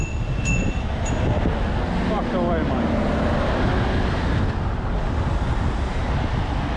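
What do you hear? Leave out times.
Steady wind rush and road noise on a bicycle-mounted camera while riding, with passing traffic.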